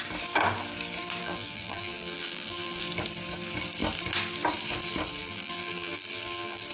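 Chopped green chillies and coriander powder sizzling in hot oil in a steel frying pan, the tadka tempering for a chutney, while a wooden spatula stirs and scrapes them, with a few sharp knocks of the spatula against the pan.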